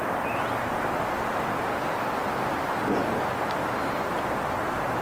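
Hushed outdoor golf gallery standing silent over a putt: a steady faint hiss of open air, with a few faint bird chirps and one soft knock about three seconds in.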